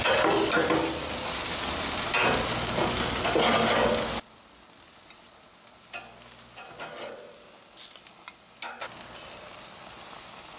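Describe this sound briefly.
Chicken drumsticks sizzling on a gas grill, with sharp clicks and clacks of metal tongs against the grate and a glass baking dish as the pieces are moved.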